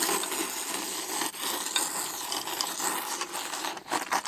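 Ramen noodles being slurped in one long, continuous noisy pull that lasts several seconds and stops abruptly at the end.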